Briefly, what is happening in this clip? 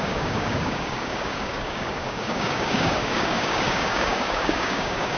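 Ocean surf.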